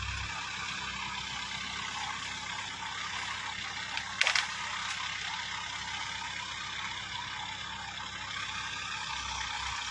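ACE mobile crane's diesel engine running steadily while the crane holds a cut tree trunk on its boom, with one sharp knock about halfway through.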